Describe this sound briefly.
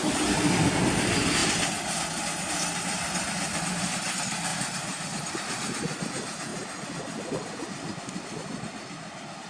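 Double-stack intermodal freight cars rolling past, their wheels clattering on the rails with a high-pitched squeal.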